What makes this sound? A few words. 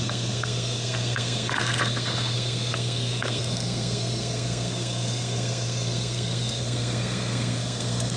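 hum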